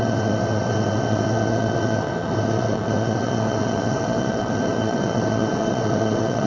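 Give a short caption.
Steady engine and airflow noise inside the cabin of a Bombardier CRJ200 regional jet in flight, from its rear-mounted General Electric CF34 turbofans. Several unchanging whining tones sit over a low hum.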